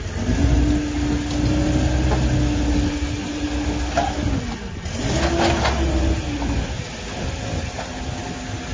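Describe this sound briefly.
Telehandler's diesel engine running.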